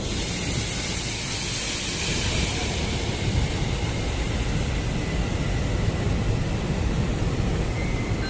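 A sudden loud hiss of gas venting from beneath a railway passenger coach, seen as a mist under the carriage. It is strongest for the first two to three seconds, then settles to a steady, slightly quieter hiss over a low rumble.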